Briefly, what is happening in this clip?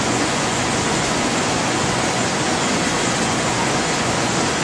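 Steady, even rushing hiss of equipment fans and air handling, unchanging throughout.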